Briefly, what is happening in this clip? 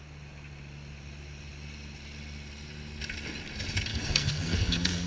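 Mazda pickup truck engine running, its pitch rising and falling as it approaches.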